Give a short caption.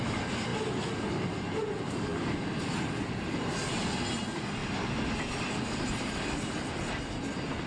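Freight train wagons rolling past with a steady rumble and rattle of wheels on rail.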